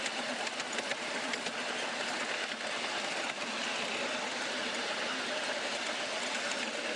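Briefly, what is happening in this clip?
Ride-on miniature railway train rolling along its track: a steady, loud rattle and clatter of small wheels on the rails, picked up close to the wheels of the passenger car.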